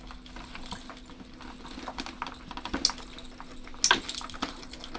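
Clicking and rustling handling noise as a full-face motorcycle helmet with attached dreadlocks is tugged on over the head, with a couple of louder knocks about three and four seconds in. A faint steady hum runs underneath.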